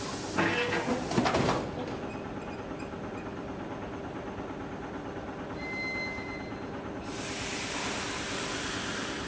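ED4M electric train's sliding doors closing about half a second in: a hiss of air and a couple of loud thuds as the door leaves shut. A steady hum from the standing train runs underneath, a short high tone sounds about five and a half seconds in, and a long hiss starts about a second and a half later.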